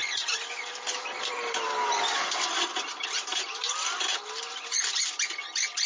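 Irregular light metallic clicks and clinks of tools and door hardware being handled, with a few brief squeaks that fall in pitch.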